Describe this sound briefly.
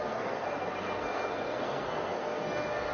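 Handheld gas torch burning with a steady, loud hiss as its flame is played over walnut to scorch and darken it.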